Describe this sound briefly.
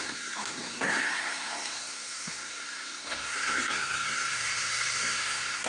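Knocks, clicks and rubbing as an undercounter ice machine's bin, ice scoop and stainless door are handled and wiped down, over a steady hiss.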